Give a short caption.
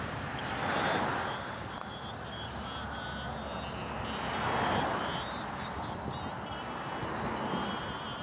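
Road traffic: cars and trucks driving past one after another, the tyre and engine noise rising and fading with each pass, about five passes.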